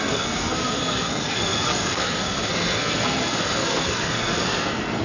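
A steady hiss with a faint high whine in it, cutting off suddenly about four and a half seconds in.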